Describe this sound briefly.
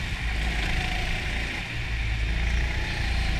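Racing go-kart heard from onboard, its motor pitch repeatedly rising and falling as it speeds up and slows through the corners, over a steady low rumble.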